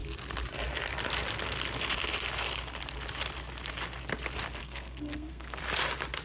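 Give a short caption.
Plastic snack packaging crinkling and rustling as it is handled: a bag of roasted sunflower kernels and a zip-top plastic bag.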